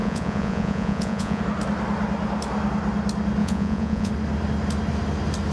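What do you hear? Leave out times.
Union Pacific GE diesel-electric locomotives, AC45CCTE #5433 and AC44CW #6563, running as they roll slowly past with a steady engine hum.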